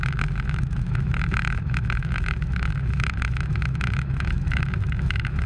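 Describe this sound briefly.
Steady wind noise buffeting an action camera's microphone on a road bike moving at racing speed in a pack, with a low road rumble underneath and no change throughout.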